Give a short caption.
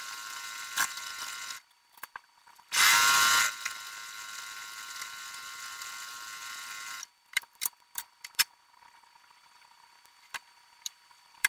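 Electric sewing machine, sped up so its whir sounds high-pitched.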